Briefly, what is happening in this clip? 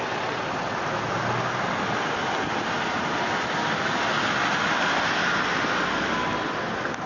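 Road traffic.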